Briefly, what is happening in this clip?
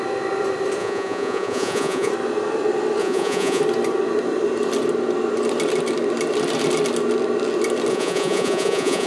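Clutch motor of a Pfaff 1245 industrial sewing machine switched on.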